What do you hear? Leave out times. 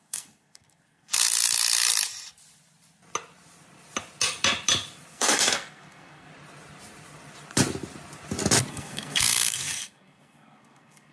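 Cordless impact wrench run in five short bursts, one longer than the rest, loosening the cylinder head bolts of an old V-twin air compressor.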